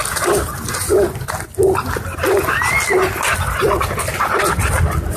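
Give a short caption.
Several dogs, pit bull puppies and a husky among them, panting and scuffling in rough play close by.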